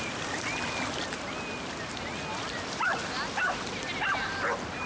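A dog whining in short, high, evenly spaced whines, then giving several sharp yips from about two and a half seconds in, over a steady wash of water.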